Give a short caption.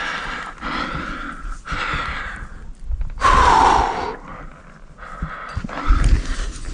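A rock climber breathing hard in quick breaths while climbing.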